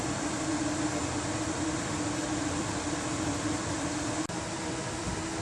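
Carrier Weathermaker 8000 gas furnace's blower running with a steady air rush and hum while the burners stay unlit. This is the blower-runs-but-no-ignition fault that the furnace flags as error code 33, an open limit or flame rollout switch.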